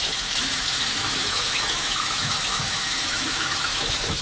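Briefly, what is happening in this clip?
Bathroom sink tap running, water pouring into the basin.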